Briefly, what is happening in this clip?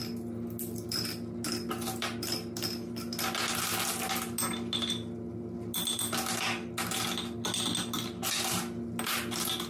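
Makeup brushes clinking and tapping against glass jars as they are set one by one into soapy water to soak: many light clicks.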